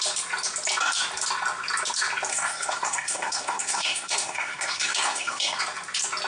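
Water running steadily from the outlet spout of a countertop Chanson Miracle water ionizer and splashing into a sink.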